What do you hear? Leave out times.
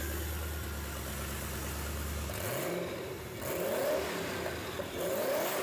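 Twin-turbocharged Mercedes-Benz M119 V8 running on its first start-up.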